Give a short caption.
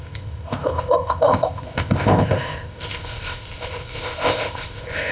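Packaging being handled.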